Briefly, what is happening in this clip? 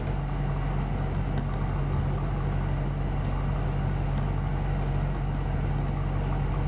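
Steady low engine drone and road rumble of a London double-decker bus, heard from inside on the upper deck as it drives along.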